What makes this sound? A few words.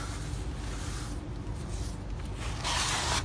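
spray bottle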